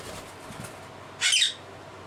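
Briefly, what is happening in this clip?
Blue-crowned conure shrieking: loud, harsh, high calls, some single and some in quick runs of several.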